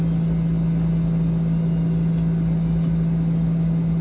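A steady low hum that stays level and unchanging, with a few faint ticks around the middle.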